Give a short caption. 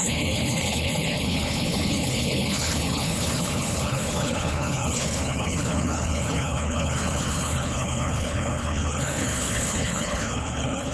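John Deere tractor engine running steadily under load while pulling an earthmoving scraper through dirt.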